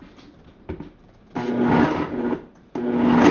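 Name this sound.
blender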